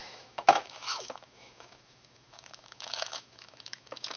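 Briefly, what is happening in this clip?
Foil wrapper of a Donruss Optic basketball card pack crinkling and tearing as it is pulled open by hand, in irregular bursts with a few sharp snaps.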